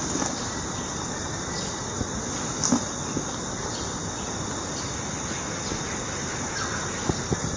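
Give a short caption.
Steady high-pitched insect chorus over outdoor background noise, with a few sharp clicks.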